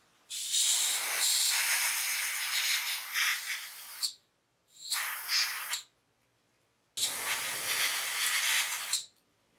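Airbrush spraying paint in three hissing bursts: a long one of about four seconds, a short one of about a second, then another of about two seconds.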